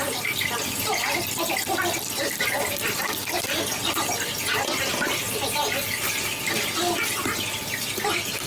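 Water poured from a plastic bottle onto the soil of a small potted cutting, trickling and dripping. There is one sharp tap a little over halfway through.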